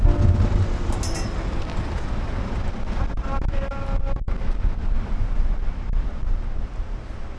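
Wind rumbling on the microphone over street traffic noise, heavy and uneven, with a few brief faint tones a few seconds in.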